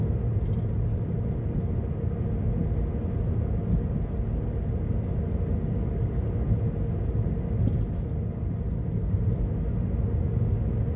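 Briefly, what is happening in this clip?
Steady low rumble of a car driving at a constant speed, heard from inside the cabin: tyre and road noise with the engine underneath.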